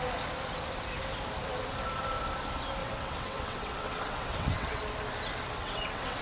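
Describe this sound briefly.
Outdoor background of a steady mid-pitched hum over a low rumble, with a few faint, brief high chirps.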